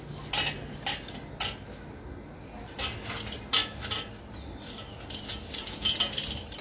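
Stainless-steel retractable clothes hanger being handled: its rods and scissor arms clink and click as they are moved, making a scattered string of light metal knocks over a low background rumble.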